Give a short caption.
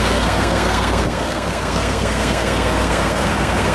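Offshore racing powerboat running at speed across open water: a steady engine drone mixed with water and wind noise.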